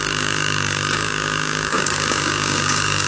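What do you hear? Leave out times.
Sumitomo SH75 mini excavator's diesel engine running steadily as it digs.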